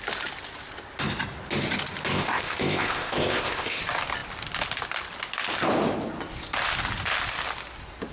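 Club hammer striking a bolster chisel held against a brick, a run of sharp metal-on-metal blows about two a second, as the drilled-out damaged brick is chopped out of the wall in small pieces.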